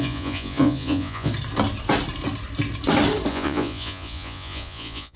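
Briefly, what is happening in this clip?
Whole pointed gourds (parwal) sizzling as they fry in hot oil in a kadhai, with a steady hiss broken by a few knocks of the pan and its glass lid.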